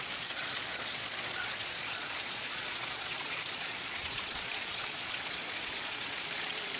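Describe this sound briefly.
Water trickling and splashing down a small homemade stream over black plastic pond liner and stones into a pond.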